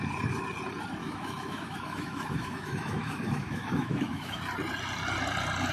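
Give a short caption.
Massey Ferguson tractor's diesel engine running steadily as it pulls and drives a round straw baler through the field.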